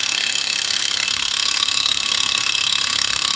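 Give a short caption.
Milwaukee cordless impact wrench hammering on the screw of a puller to force a tight part out of a lathe tailstock.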